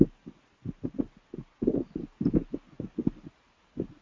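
Computer keyboard typing: irregular, muffled key taps, about four a second.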